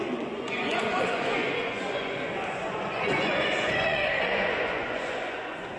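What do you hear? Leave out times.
A futsal ball being kicked and bouncing on a hard sports-hall floor, a scattered series of thuds that echo in the hall.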